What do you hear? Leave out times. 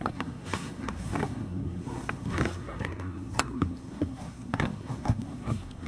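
Handling noise: irregular clicks, taps and rustles as a camera and a long thin screwdriver are moved about around a car's steering wheel and plastic trim.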